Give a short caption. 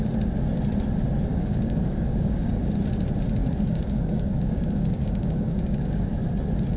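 Semi-truck diesel engine and road noise heard from inside the cab while driving, a steady low rumble.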